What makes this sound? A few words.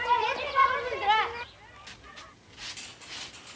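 children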